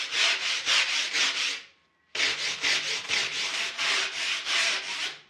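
Hand-sanding the rail of a foam surfboard blank: quick back-and-forth rubbing strokes, about four or five a second, in two runs broken by short pauses.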